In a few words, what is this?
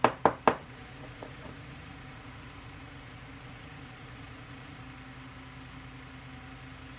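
flower pot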